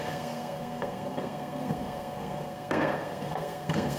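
Plastic interior door trim of a 1998 VW Beetle being pried and pulled out of the door panel: a few light plastic clicks, then one sharp snap a little over two and a half seconds in as it pops free, followed by a few softer clicks.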